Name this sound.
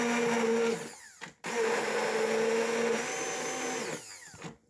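blender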